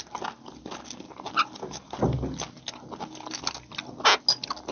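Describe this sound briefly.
A man biting and chewing crispy pata (deep-fried pork leg) and boiled egg close to a lapel microphone: crunches and mouth smacks with many sharp clicks.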